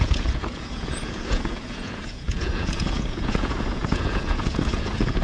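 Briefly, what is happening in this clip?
Mountain bike riding fast down a dirt singletrack. The tyres rumble on the dirt, and the bike rattles and clicks over roots and bumps, with wind rumbling on the microphone.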